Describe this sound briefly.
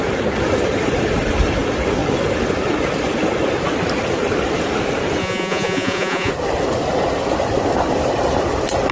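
Small stream running steadily over rocks.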